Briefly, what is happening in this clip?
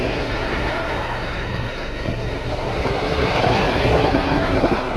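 Rough surf breaking and washing up the shore in a wind-driven sea, with strong wind buffeting the microphone as a low rumble.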